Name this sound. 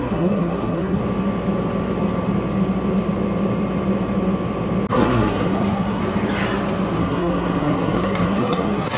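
HVAC unit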